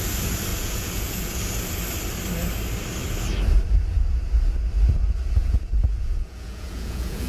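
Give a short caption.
Wind buffeting the microphone of a vehicle driving through floodwater, over the vehicle's low rumble.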